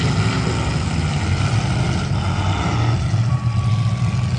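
Engines of big-car demolition derby cars running: a loud, steady low engine drone with noise over it.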